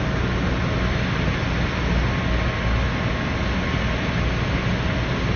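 Steady hum and rushing hiss of a fish farm's water pumps and tank aeration running without a break.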